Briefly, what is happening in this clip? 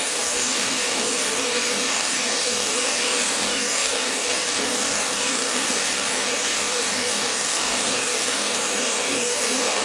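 Vapor blasting gun spraying a mix of compressed air, water and abrasive media onto a Honda CB350 cylinder head inside a blast cabinet to strip off its carbon. It makes a loud, steady hiss with a low hum underneath.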